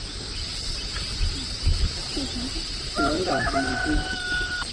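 A rooster crows once, about halfway through: a single call of about a second and a half that rises and then holds, heard faintly over a steady high insect drone.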